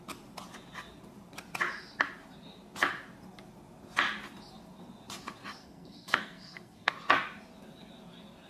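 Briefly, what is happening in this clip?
A dozen or so sharp knocks and clicks at uneven intervals, as of hard objects being set down or struck, over a low steady background.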